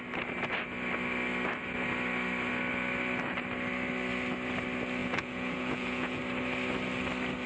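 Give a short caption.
Outboard motor of a small boat running steadily at cruising speed.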